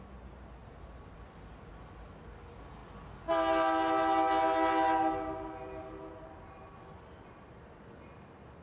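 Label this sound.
train horn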